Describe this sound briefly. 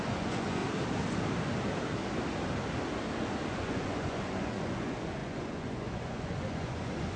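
Ocean surf: rows of waves breaking and washing in, a steady rushing noise.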